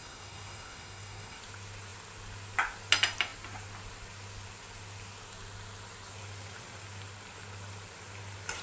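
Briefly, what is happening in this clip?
A batch of gram-flour mixed-vegetable pakoras deep-frying in hot oil in a kadhai: a steady sizzle of bubbling oil.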